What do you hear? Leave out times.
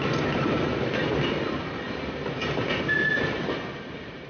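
Manx Electric Railway tramcar and trailer running past on curved track: wheels clicking over the rail joints, with short high squeals from the wheels on the curve over a low steady hum.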